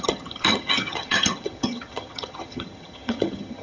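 A metal fork and spoon clicking and scraping on a plate while cutting up steamed squid, with soft chewing. The sharp clicks come mostly in the first two seconds and grow sparse after.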